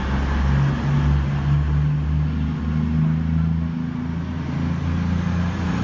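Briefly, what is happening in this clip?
CrossCountry Voyager diesel-electric train passing close by.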